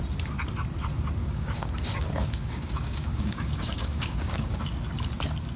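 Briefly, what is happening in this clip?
Two dogs play-wrestling on grass: panting and scuffling, with a few sharp knocks along the way. A steady high insect drone runs underneath.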